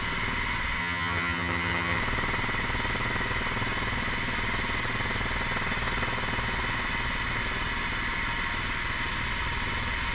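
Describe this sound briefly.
Helicopter cabin noise in steady flight: a constant high whine over a rapid low beat from the main rotor.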